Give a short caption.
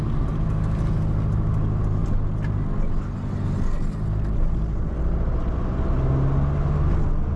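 Diesel engine and road noise heard from inside the cab of a Mercedes-Benz Sprinter van driving through town. The steady low engine hum shifts in pitch a few times as the van changes speed.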